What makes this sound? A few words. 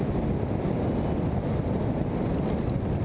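RC glider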